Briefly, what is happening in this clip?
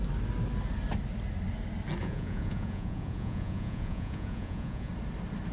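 Car engine running at low speed, heard from inside the cabin as a steady low rumble.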